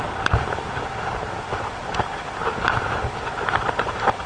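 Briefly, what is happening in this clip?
Rough sea surf washing over rocks, a steady rushing noise with several sharp clicks and knocks scattered through it.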